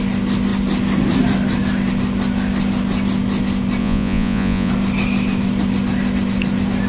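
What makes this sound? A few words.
marker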